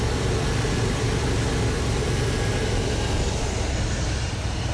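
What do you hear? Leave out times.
Ford Bronco engine idling, heard close up in the open engine bay: a steady low hum under a loud, even rush of noise.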